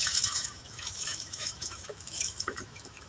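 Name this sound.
food handling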